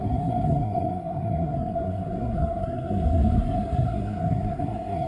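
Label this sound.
variometer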